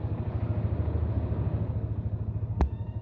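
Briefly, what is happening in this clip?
Yamaha NMAX scooter's single-cylinder engine idling steadily with a rapid, even pulse.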